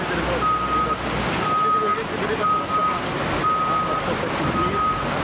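Reversing alarm of a Caterpillar 740 articulated dump truck beeping steadily, about one beep a second, as it backs up, with the truck's engine running. Under it is the constant rush of the flooded river.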